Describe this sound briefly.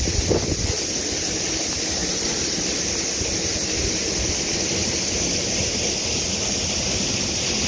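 Steady rushing of a rain-swollen river with a low rumble of wind on the microphone, under a constant high-pitched drone of cicadas singing after the rain.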